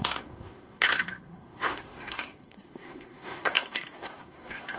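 Removed rear exhaust silencer from a Smart ForTwo 451 being shaken and handled, giving a series of irregular metallic knocks and rattles. The rattling comes from loose internals inside the box, which the mechanic thinks are the baffles coming apart in a worn-out exhaust.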